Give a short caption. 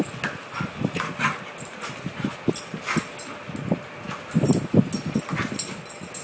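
A dog spinning after its tail on a carpet and wood floor: irregular quick clicks and scuffling throughout.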